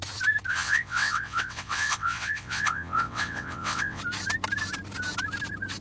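Many small sharp clicks and rattles of plastic connectors and circuit boards being handled and unplugged inside a robot vacuum cleaner's chassis. A repeated short high chirp, several times a second, runs alongside, over a low steady hum.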